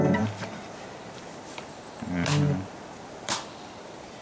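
Two sharp knocks about a second apart, a hatchet striking wood at ground level, after a guitar note fades out at the start.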